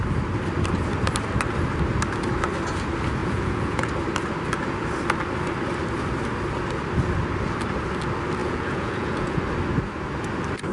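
Field hockey stick tapping the ball in quick, irregular clicks while dribbling on artificial turf, over a steady background rumble and hum.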